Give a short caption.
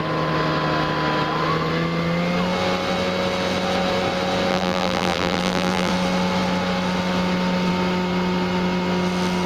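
Electric outrunner motor (HeadsUpRC 4248-800) turning a 13x6.5 APC propeller on an RC L-4 Grasshopper model, whining steadily in flight, heard from on board the plane.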